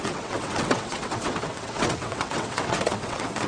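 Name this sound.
ambient noise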